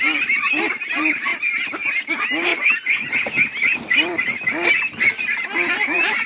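A crowded flock of white ducks quacking nonstop, many short calls overlapping, as the birds are grabbed and handled in the pen.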